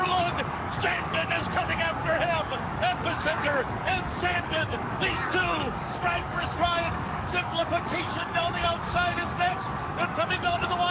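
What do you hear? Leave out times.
Many excited voices shouting over one another, with a horse-race call in the mix, without a break.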